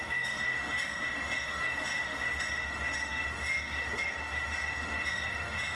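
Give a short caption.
Canadian Pacific freight train's lead GE ES44AC diesel locomotive and trailing units passing at low speed, engines rumbling louder as they draw near.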